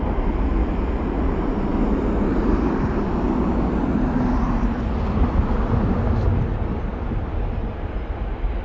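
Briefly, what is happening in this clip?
Engines of a passing airplane, first faint under wind noise.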